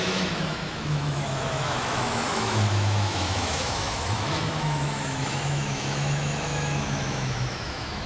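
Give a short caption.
Turbocharged International Harvester super farm pulling tractor's diesel running under full load while pulling the sled. A high turbocharger whine sits over the engine.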